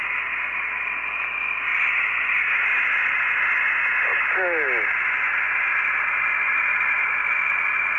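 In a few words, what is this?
radio static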